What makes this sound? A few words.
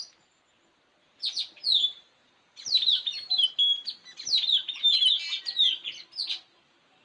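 parrot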